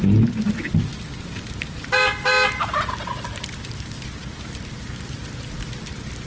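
Wild turkey gobbling in short calls, with a car horn beeping twice in quick succession about two seconds in.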